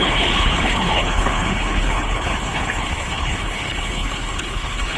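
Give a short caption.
Class 150 Sprinter diesel multiple unit pulling away under power.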